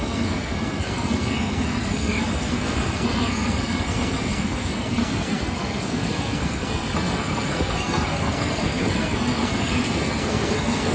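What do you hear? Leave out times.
Freight train of car-transporter wagons loaded with vans passing on the near track, the wagons' wheels running steadily over the rails.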